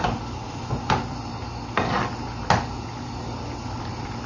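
A ladle knocking and scraping against a nonstick pan while stirring a simmering tomato-and-egg broth: four light knocks about a second apart.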